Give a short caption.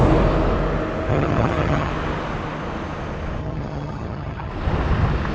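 A road vehicle passing close by.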